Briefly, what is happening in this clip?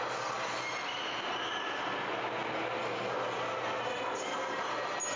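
Theme-park ride train running along its track, a steady loud noise with a few short high squeals.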